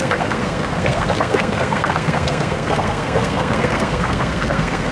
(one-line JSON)
{"title": "Chem. des Teppes, Aix-les-Bains, France - Le Sierroz", "date": "2022-07-30 10:50:00", "description": "ZoomH4npro posé sur une pierre au milieu du Sierroz à son plus bas niveau suite à la sécheresse.", "latitude": "45.70", "longitude": "5.89", "altitude": "239", "timezone": "Europe/Paris"}